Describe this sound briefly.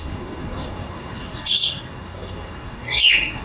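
Small birds chirping: about a dozen short, sharp calls at irregular intervals, a few of them fuller and lower in pitch.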